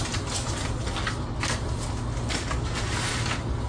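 Light crinkling, rustling and scraping from a disposable aluminium foil pan as food is mixed in it, in scattered small clicks, over a steady low hum.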